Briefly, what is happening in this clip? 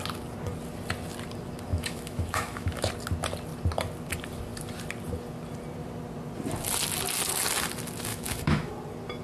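Red silicone spatula stirring thick chilled custard cream in a glass bowl: soft, sticky scrapes and small clicks against the glass.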